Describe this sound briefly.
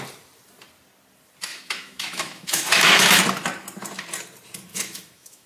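Off-camera fumbling through spare parts, likely laptop RAM sticks: scattered clicks and clatter.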